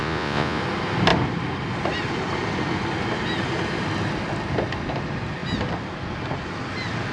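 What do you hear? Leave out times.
Steady wind rumble and hiss on the camera's microphone, with a few sharp knocks.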